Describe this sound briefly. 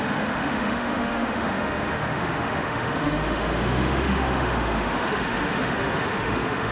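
Two-tone German fire-engine sirens (Martinshorn) from more than one vehicle, sounding out of step with each other.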